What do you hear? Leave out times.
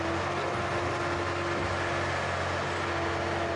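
Diesel engines of a Liebherr 956 crawler excavator and a Volvo FMX dump truck running steadily while the excavator loads clay soil into the truck: a constant low hum, with a whining tone that comes and goes as the hydraulics work.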